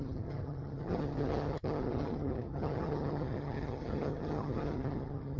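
Heritage W-class tram running along street track, heard from its cab: a steady rumble and clatter of steel wheels on the rails and the running gear, getting louder about half a second in. The sound cuts out for an instant just before one and a half seconds in.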